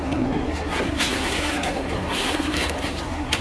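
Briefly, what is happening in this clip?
Plastic packaging rustling and crinkling as a wig is taken out of its bag.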